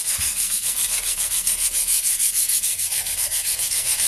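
Hand-held 100-grit sandpaper rubbed briskly back and forth along a fire-charred hickory axe handle, in quick, even strokes. It is sanding back the burnt surface after the handle was torched to bring out the grain.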